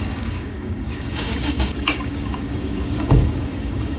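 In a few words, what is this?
ratchet wrench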